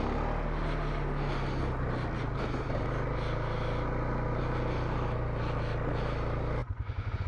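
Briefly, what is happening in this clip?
Polaris Sportsman 570 ATV's single-cylinder engine, throttled up hard and pulling loud as the quad is driven across rough ground.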